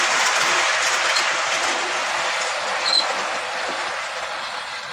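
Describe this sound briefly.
Model railway train running round its track.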